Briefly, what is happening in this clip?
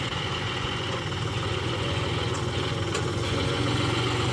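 John Deere 5050D tractor's three-cylinder diesel engine running steadily as the tractor pushes its front loader along a heap of straw, with a few faint clicks.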